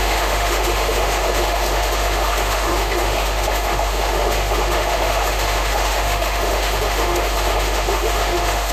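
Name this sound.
flowing water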